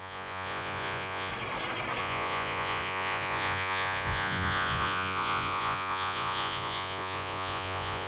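H0-scale model of a class 50 steam locomotive and its coaches running past on the track: a steady rolling rumble and whir that grows louder as the train draws close about halfway through. A faint tone drops in pitch as it goes by.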